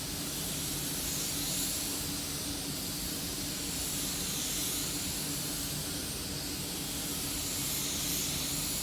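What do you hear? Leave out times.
Air-fed DeVilbiss DV1 spray gun hissing as it sprays paint onto a car door over the spray booth's steady low hum.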